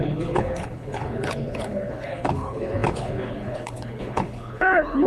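Indoor library room tone: a steady low hum under faint background voices, broken by a handful of sharp clicks and taps. Near the end it cuts to louder voices outdoors.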